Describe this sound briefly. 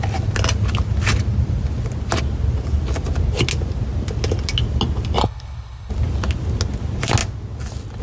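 Soft, sizzly butter slime made with Daiso clay being stretched and squished by hand, giving faint, irregular little pops and crackles.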